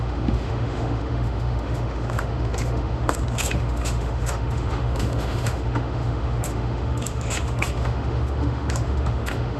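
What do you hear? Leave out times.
Close-up chewing and biting of a toasted grilled cheese sandwich and seasoned sweet potato fries, with many short crunchy clicks scattered throughout. A steady low hum runs underneath.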